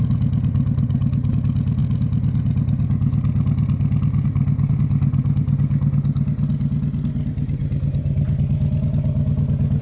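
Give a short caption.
Harley-Davidson V-twin with a D&D Billet Cat exhaust and Andrews 460 cam idling about two minutes after a cold start.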